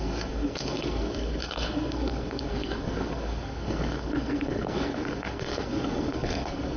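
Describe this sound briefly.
Footsteps crunching over dry leaves and debris, with irregular sharp crackles and clicks.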